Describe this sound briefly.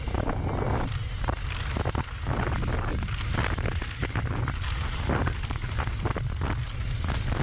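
Mountain bike riding fast down a dry dirt trail: heavy wind rumble on the camera microphone, with a dense string of knocks and rattles as the tyres and bike hit bumps and stones.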